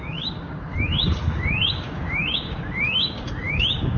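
Male northern cardinal singing a run of rising whistled notes, six in a row, about one every two-thirds of a second.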